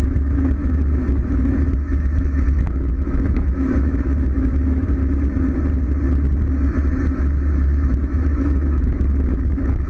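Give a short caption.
Steady rush of wind buffeting a bike-mounted GoPro's microphone during a fast road-bike descent, heaviest in the deep low end, with the rolling noise of the bike on asphalt mixed in.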